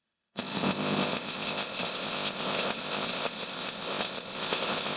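MIG welding arc crackling and sizzling steadily, starting about half a second in, with a faint steady hum beneath.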